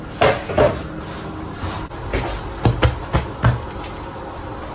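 Hands pressing and spreading a mass of risen yeast dough on a granite worktop, with several short knocks and taps: two in the first second, then a quick run of four about three seconds in.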